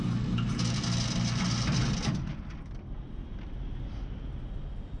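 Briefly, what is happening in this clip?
Electric target retrieval carrier on an indoor range's overhead rail, its motor humming steadily as it brings the paper target in.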